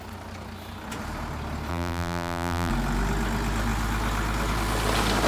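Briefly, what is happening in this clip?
Heavy diesel bulldozer working.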